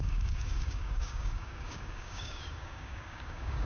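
Wind buffeting the microphone: a low rumble that eases after about a second and a half and swells again near the end, with faint scattered ticks and rustles.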